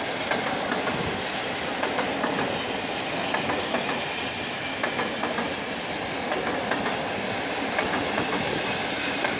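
Loaded container flat wagons of a freight train rolling past: a steady rumble of steel wheels on rail, with repeated clicks of the wheels running over the track.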